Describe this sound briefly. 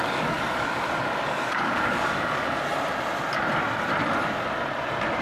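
Autocar ACX garbage truck with a DaDee Scorpion automated side-loader, its diesel engine running steadily under a held whine while the arm works, with repeated knocks and bangs as carts are grabbed, shaken out and set down.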